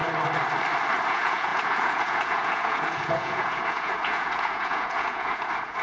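Audience applauding: a dense, steady clapping that slowly dies down toward the end.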